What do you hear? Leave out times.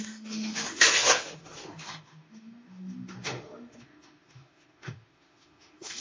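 Hockey card packs being opened and handled on a glass counter.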